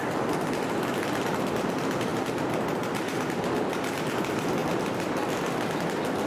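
Paintball markers firing in rapid, overlapping streams from several players at once: a dense, continuous rattle of shots.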